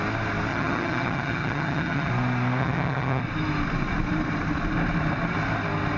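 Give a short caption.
Dirt-track modified race car engine heard from inside the cockpit, running hard through laps of the oval. The engine note holds steady.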